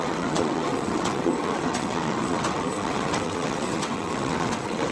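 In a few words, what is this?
bag making machine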